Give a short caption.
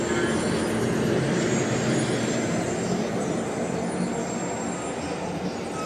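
Steady outdoor background noise, even and unbroken, with faint short high-pitched tones scattered through it.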